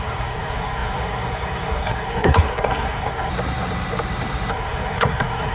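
Plastic retaining clips snapping loose as the black plastic panel under a 2015–2018 GM truck console lid is pried off with a plastic trim tool: a sharp snap about two seconds in and another near the end.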